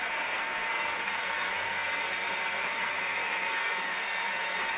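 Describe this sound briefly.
Magnetic base drill running steadily while drilling into a steel plate, its motor giving a constant whine.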